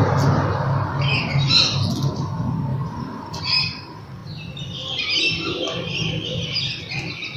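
Sulphur-crested cockatoos making soft, short chirping calls: a few near one and a half and three and a half seconds in, then scattered chirps through the second half.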